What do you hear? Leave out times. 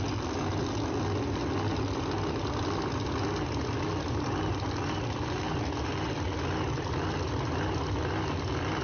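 Drag race car engines running with a deep, evenly pulsing low rumble.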